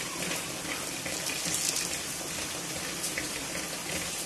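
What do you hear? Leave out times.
Oil heating in a steel kadai on a gas stove: a steady hiss with a few faint scattered crackles as the oil nears frying heat.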